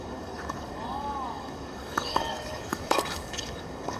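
Tennis racquet strings hitting a ball: a few sharp pops in the second half, the loudest about three seconds in.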